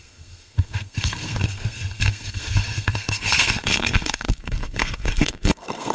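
Skis scraping and chattering over tracked, chopped-up snow on a fast run, with wind rushing over the camera microphone as a low rumble underneath. Sharp scrapes and clicks come thicker in the second half.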